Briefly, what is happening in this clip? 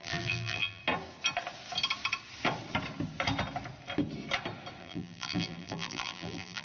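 Repeated metallic clinks, knocks and scraping from hitch parts and bolts being handled and fitted to the underbody rail by hand.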